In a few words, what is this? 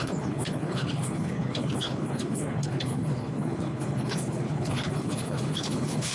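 furniture assembly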